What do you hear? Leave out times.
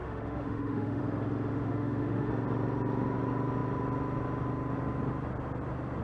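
Royal Enfield Interceptor 650's parallel-twin engine running while riding.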